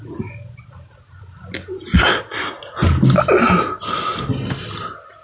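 Aerosol can of gas leak-detector spray hissing in two bursts: a short one about one and a half seconds in and a longer one about a second later. The joints of an LPG regulator are being sprayed to check for leaks.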